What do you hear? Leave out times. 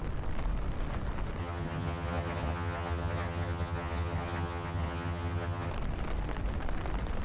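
Steady rain pattering, dense fine drops heard close to the microphone, over a low steady rumble.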